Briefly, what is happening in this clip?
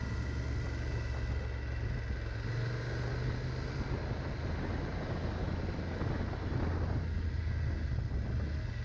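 Adventure motorcycle engine running at low trail speed on a dirt track, its pitch shifting a little as the throttle is eased on and off.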